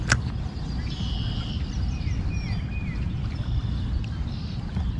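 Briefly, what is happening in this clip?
Songbirds singing short, repeated phrases over a steady low outdoor rush.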